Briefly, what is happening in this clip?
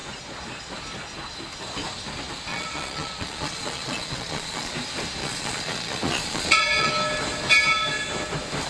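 Steam locomotive No. 97 approaching, its running noise and hiss growing louder.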